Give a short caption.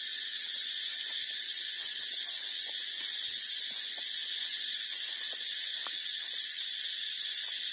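A steady, shrill high-pitched drone in several bands that holds unchanged throughout.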